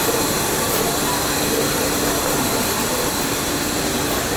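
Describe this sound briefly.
Steady machine noise of an SMT pick-and-place machine running on a factory floor, an even hiss with a low hum.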